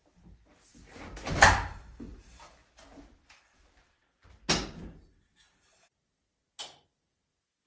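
A wooden-framed exterior door is shut with a loud thud about a second in, among boot steps and handling noise on a plywood floor. A second thud follows about three seconds later, and a short light knock comes near the end as a portable power station is set down on a table.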